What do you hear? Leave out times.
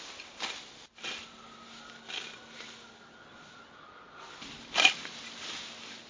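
Hand shears cutting through clumps of grass and herbs.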